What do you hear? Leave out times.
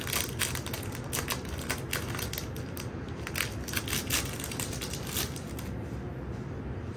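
Aluminium foil being handled and crumpled in the fingers.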